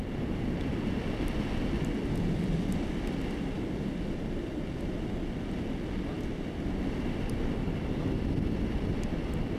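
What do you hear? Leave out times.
Wind rushing past a paraglider in flight and buffeting the microphone: a steady, loud, low rumble. Muffled voices come through faintly now and then.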